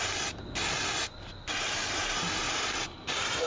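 Aerosol can of chalk spray paint hissing as it sprays, in four long bursts with short breaks between them.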